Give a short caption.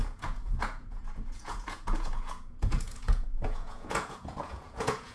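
Trading card packs being opened and sorted by hand.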